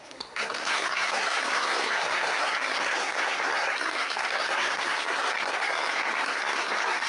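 Audience applause breaking out about half a second in: a few first claps, then steady, full clapping.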